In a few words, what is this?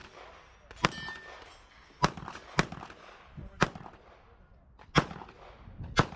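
gunshot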